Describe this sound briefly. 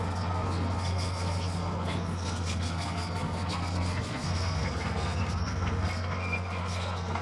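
Komatsu bulldozer's diesel engine running steadily, with continual clicking and clanking from the crawler tracks.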